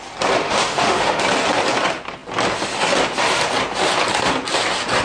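Scissors cutting along a sheet of brown kraft paper, the paper crinkling as it is cut and pressed flat: a run of short crackly snips and rustles.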